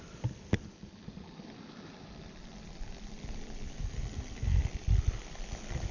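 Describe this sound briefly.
Water pouring from the spouts of a stone font and splashing into metal grilles in the floor: a steady trickling hiss under an uneven low rumble.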